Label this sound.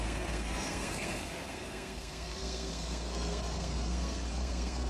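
truck engine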